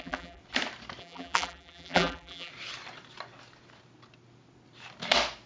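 Patterned paper being handled on a sliding-blade paper trimmer: a few light taps and clicks as the sheet is positioned and the rail is set down, then a short scraping swish about five seconds in as the blade carriage slides along the rail and cuts the paper.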